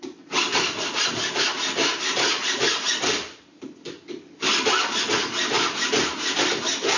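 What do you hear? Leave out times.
A round file rasping across the cutting teeth of a chainsaw chain, sharpening a chain that has gone blunt.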